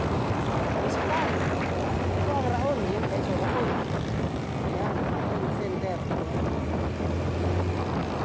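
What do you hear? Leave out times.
Wind rushing over a moving phone microphone with city traffic going by, a steady loud noise with a low hum that comes and goes and a few short knocks.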